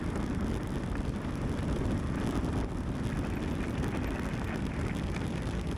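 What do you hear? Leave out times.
Mountain bike descending at speed: a steady rush of wind on the microphone mixed with the rumble of the tyres on the trail, heaviest in the low end and without a break.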